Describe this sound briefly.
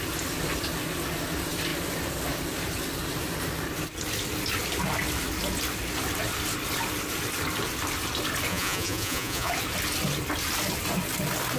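Water running steadily from a handheld shower head into a plastic basin and over a small dog being bathed.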